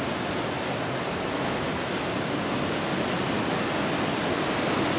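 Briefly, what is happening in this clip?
Ocean surf breaking.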